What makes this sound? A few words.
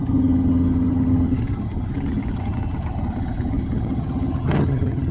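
motorcycle engine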